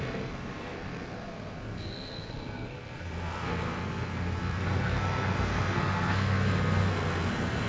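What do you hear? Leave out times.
Opening sound of a film's soundtrack.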